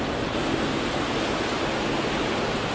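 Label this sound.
stream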